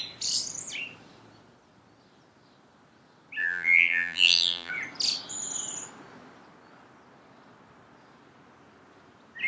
Calm Place: Birds Singing at Beytepe Campus Ankara,Turkey
Recorded at morning time in Hacettepe University, Beytepe Campus. Ankara, Turkey. Recorded with Electron i5 condenser mic via using by 2010 Mid Macbook Pro i7, Adobe Premiere Pro CS6.